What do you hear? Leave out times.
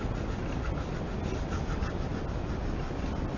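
Graphite pencil rubbing and scratching across paper in repeated strokes as lines are sketched, over a steady low hiss.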